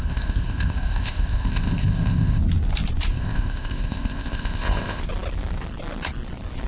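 Irregular small, sharp clicks and taps of a plastic pry tool against a laptop's plastic top case and connectors, several in quick succession about three seconds in, over a low rumble.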